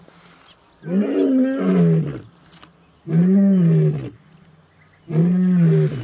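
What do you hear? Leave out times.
Male lion roaring.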